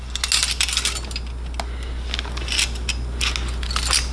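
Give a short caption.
Small plated steel hardware (washers and springs) clinking together as it is lifted out of a plastic bag and handled, with the bag crinkling.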